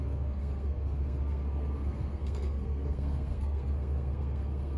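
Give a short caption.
Scania N270UD double-decker bus heard from a passenger seat inside, its rear-mounted diesel engine and ZF automatic gearbox running steadily at road speed with a deep drone.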